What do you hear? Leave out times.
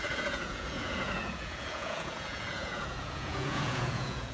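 Metra Union Pacific express commuter train passing at speed.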